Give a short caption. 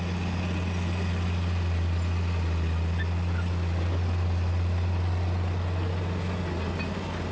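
Heavy diesel machinery engine running steadily with a deep hum.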